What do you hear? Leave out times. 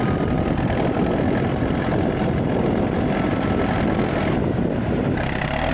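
CLAAS Talos 240 tractor's diesel engine working under load as the front blade pushes soil.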